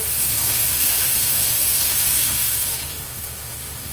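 Battered cod fillet deep-frying in a pot of hot oil: a busy, crackling sizzle, easing off a little after about three seconds, over a steady low hum.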